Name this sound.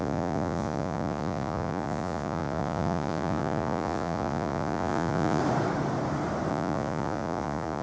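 traffic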